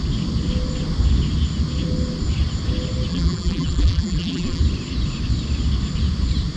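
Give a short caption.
Steady high-pitched insect chorus of crickets over a fluctuating low rumble of wind on the microphone.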